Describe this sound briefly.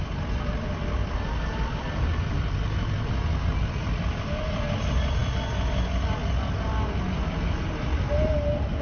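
Steady low rumble of car traffic moving and idling close by, with faint voices in the background.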